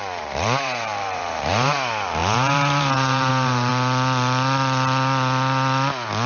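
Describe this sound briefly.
Two-stroke chainsaw with a freshly hand-filed chain cutting through a large log at high revs.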